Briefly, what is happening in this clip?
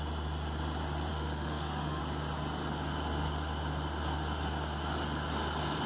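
WAP-7 electric locomotive pulling away with an LHB passenger train, approaching and passing close by.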